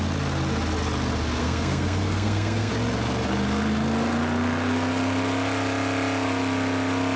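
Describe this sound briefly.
An old military-style pickup truck's engine is held at high revs during a burnout, its rear tyres spinning and smoking.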